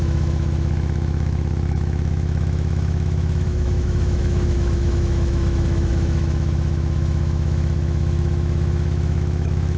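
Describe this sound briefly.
Motorcycle engine running at a steady cruise on the open road.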